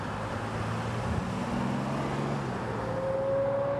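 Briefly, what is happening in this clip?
Twin-turbo Ferrari F430 Scuderia V8 running.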